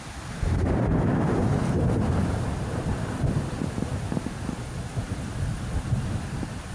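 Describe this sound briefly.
Thunder rumbling over steady rain.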